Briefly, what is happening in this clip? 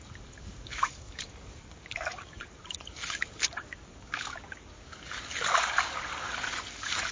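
Hands splashing and sloshing through shallow muddy water, feeling along the bottom for fish, in irregular splashes and trickles.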